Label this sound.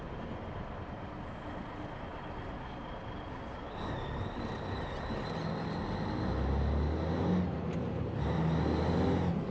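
truck engine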